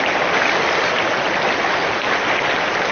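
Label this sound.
stream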